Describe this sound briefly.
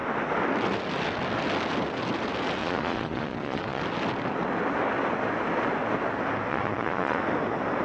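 Heavy wind buffeting on a motorcycle-mounted camera's microphone, with the Yamaha XTZ 750 Super Ténéré's parallel-twin engine running steadily underneath as the bike rides along.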